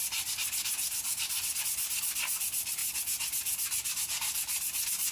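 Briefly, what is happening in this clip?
Emery cloth strip pulled rapidly back and forth around a steel truck axle spindle, shoe-shine style, in even rasping strokes, cleaning the surface where the wheel seal rides.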